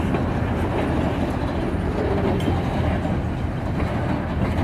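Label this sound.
freight train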